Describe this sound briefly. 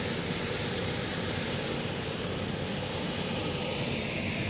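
Helicopter running on the ground, a steady engine and rotor noise.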